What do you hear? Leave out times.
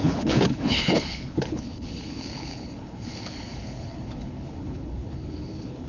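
Patrol car door and handling sounds.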